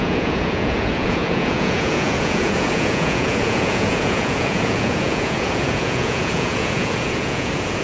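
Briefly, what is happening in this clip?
Fast floodwater of a mountain stream swollen by typhoon rain, rushing steadily.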